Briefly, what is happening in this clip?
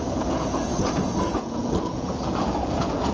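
A modern low-floor electric tram approaching and passing close by.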